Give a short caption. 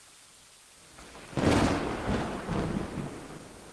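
Recorded thunderstorm: a steady hiss of rain.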